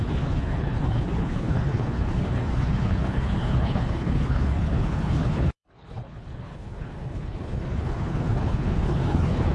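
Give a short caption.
Busy city-street traffic: a steady rumble of motorbikes and cars.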